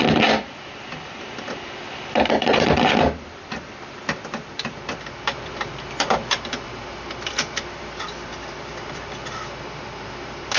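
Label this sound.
boombox radio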